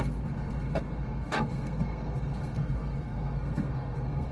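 Plastic fuel-hose quick-connectors being handled and pushed onto a diesel fuel filter, giving two sharp clicks, about half a second and about one and a half seconds in, and a few faint ticks. A steady low hum runs underneath.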